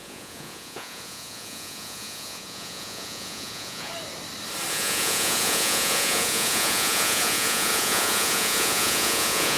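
Low mill machinery background, then about halfway through a loud, steady hiss as a Wood-Mizer LT15 band sawmill's thin band blade cuts through a large log.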